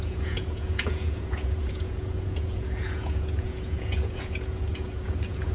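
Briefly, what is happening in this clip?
Forks and knives clicking and scraping on plates at irregular moments.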